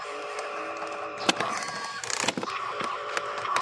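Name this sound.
RC truck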